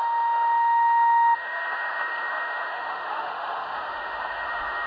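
Tecsun PL-600 shortwave receiver in single-sideband mode: a steady mid-pitched beep grows louder for about a second and a half and cuts off suddenly. After that comes even static hiss with a faint steady whistle, the pause between voice transmissions.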